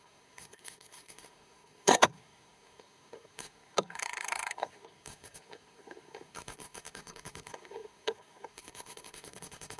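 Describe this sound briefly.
MIG welder stitch-welding a thin steel body repair panel.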